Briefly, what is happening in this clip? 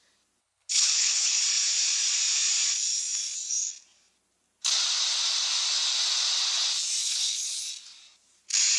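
Two devices running the Talking Carl app repeating each other's playback in a loop, each pass pitched up and garbled into harsh, hissy noise.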